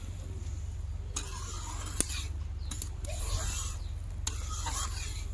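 Long metal ladle stirring a watery curry in a metal kadai: soft swishing of the liquid with a handful of sharp clicks as the ladle knocks and scrapes against the pan.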